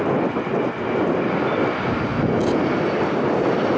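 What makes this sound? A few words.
jet engine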